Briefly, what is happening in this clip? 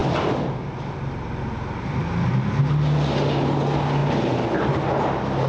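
Off-road 4x4 engine running as the vehicle drives, steady with a broad rushing noise.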